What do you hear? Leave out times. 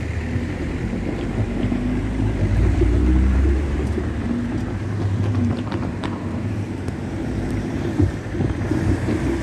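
Merseyrail electric train moving off, its motor whine rising in pitch and fading.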